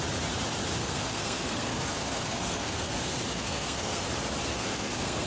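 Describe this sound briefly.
Waterfall rushing steadily: an unbroken, even wash of falling water.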